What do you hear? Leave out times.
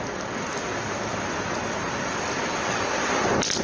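Cone firework fountain burning with a steady hiss.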